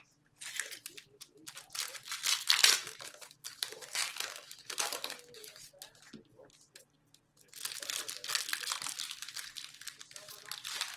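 Foil wrappers of Topps baseball card packs crinkling and tearing as packs are opened and handled, in irregular bursts with a short pause about two-thirds of the way through.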